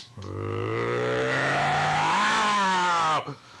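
A man's voice making one long, low animal-like roar, imitating the animals in a story, about three seconds long; its pitch rises past the middle and then falls away.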